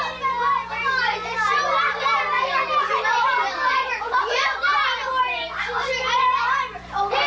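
A group of children's voices talking and shouting over one another, too jumbled for any words to stand out.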